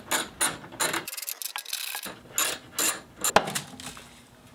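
Socket ratchet clicking in quick repeated strokes on a 14 mm end link bolt of the sway bar, with one sharper metallic clack about three and a half seconds in.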